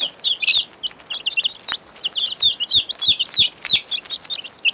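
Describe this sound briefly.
A flock of domestic chicks peeping.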